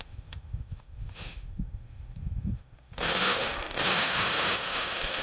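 An electric power tool's motor runs at full speed for about two and a half seconds, starting a little past halfway and cutting off suddenly just before the end. A few faint clicks of handling come before it.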